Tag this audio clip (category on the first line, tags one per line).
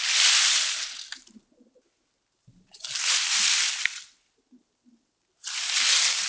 Sound effects > Human sounds and actions
brushing
forest
leaves
rustle